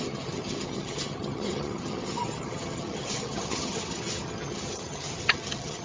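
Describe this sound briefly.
Heavy steel link chains draped around a man's neck clinking and rattling as he walks.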